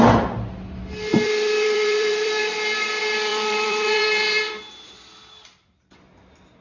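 A short loud knock, then a cordless drill runs steadily for about four seconds, boring holes at the foot of a wooden stud wall, and winds down to a stop.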